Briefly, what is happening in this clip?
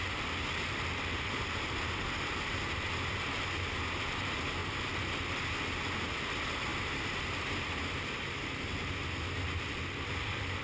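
Steady wind rushing over the microphone of a camera on a moving motor scooter, with the scooter's small engine running steadily underneath.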